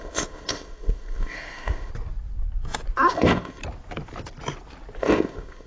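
Light clicking and clinking of a baitcasting rod and reel being handled and cast from a boat's deck, with two short sweeps that fall in pitch about halfway through.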